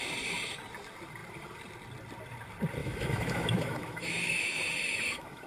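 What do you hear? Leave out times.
Scuba diver breathing underwater through a regulator.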